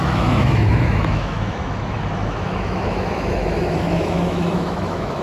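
Road traffic: a car passing, loudest about half a second in, then steady tyre and engine noise with a low hum.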